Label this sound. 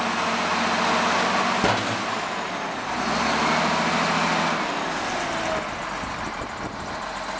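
impact compactor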